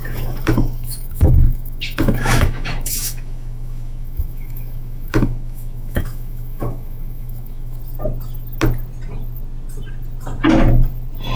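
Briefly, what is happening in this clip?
Computer keyboard typing in quick bursts, with single clicks scattered between the bursts, over a low steady hum.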